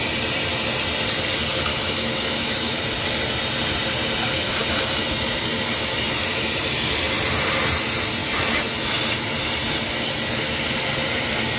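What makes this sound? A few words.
vacuum cleaner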